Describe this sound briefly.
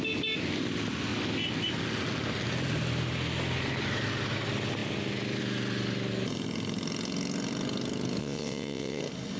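A stream of motorcycles riding past one after another on a wet road, each engine swelling and fading as it passes, with tyres hissing on the rain-soaked tarmac.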